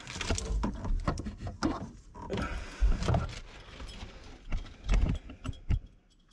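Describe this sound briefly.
A long run of irregular metallic clinks, rattles and knocks.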